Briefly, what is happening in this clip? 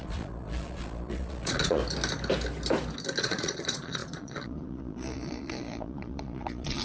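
Wooden chopsticks stirring saucy instant noodles in a paper cup.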